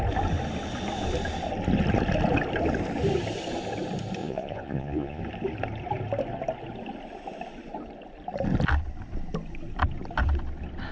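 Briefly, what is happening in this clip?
Muffled underwater rumble with many small knocks and surges, picked up through a diving camera's housing.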